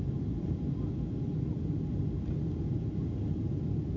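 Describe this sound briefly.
Cabin noise inside a Boeing 777-200ER shortly after takeoff: the steady low rumble of the engines and rushing air, with a faint steady whine above it.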